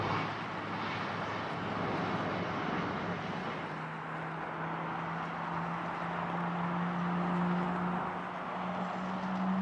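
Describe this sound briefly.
Boeing 777-300ER's GE90-115B turbofan engines running at taxi power.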